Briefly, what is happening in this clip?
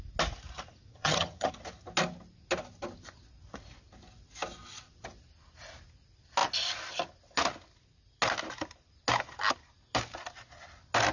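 Machete chopping bamboo poles.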